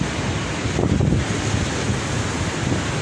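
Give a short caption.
Wind gusting over the microphone in uneven surges, over the wash of sea waves breaking along the sea wall.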